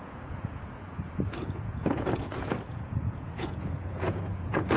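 Plastic wrapping and cardboard packaging being handled as an electric griddle is unpacked: a run of sharp crinkles and crackles, loudest about two and five seconds in, over a steady low hum.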